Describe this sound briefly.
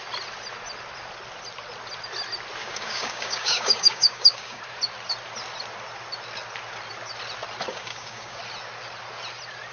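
Birds calling over a steady background hiss: short, repeated calls come in a few clusters.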